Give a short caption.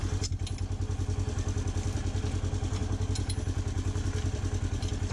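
Polaris Ranger UTV engine idling steadily, heard up close at the rear wheel, with a fast even pulse.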